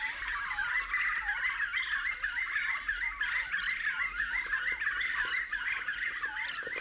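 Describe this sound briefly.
Wild forest animal calls.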